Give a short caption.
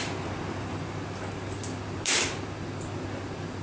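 Fire burning in the grate of a cast-iron kitchen range, crackling with a handful of sharp, irregularly spaced pops.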